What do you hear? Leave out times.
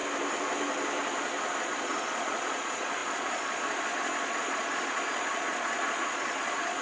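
2004 Mercury Marauder's 4.6-litre DOHC V8 idling, heard at the exhaust tip.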